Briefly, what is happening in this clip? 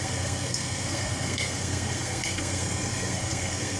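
Hot oil sizzling steadily around sesame-coated mutton heart tikka pieces shallow-frying in a pan, with about eight short sharp ticks spread through.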